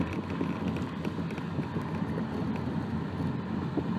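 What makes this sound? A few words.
road traffic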